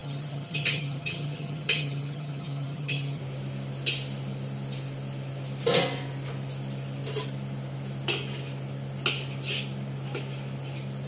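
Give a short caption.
Metal tongs and a wire strainer clinking and scraping against a large wok while frying: dozens of sharp, irregular clicks.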